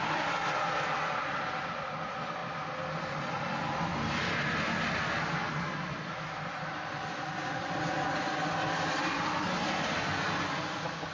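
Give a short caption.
Three vehicles passing one after another on a rain-wet road, each a swell of tyre hiss that rises and falls away.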